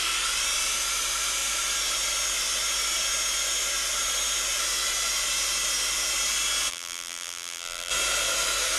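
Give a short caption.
Handheld electric heat gun running steadily, its fan blowing with a steady whine as it shrinks packaging-tape covering tight over a balsa model wing.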